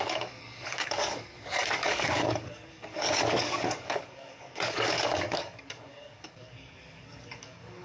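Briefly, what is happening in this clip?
Inverter circuit board being handled and turned over on a concrete bench.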